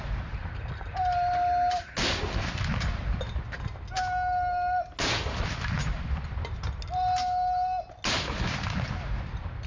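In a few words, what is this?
artillery gun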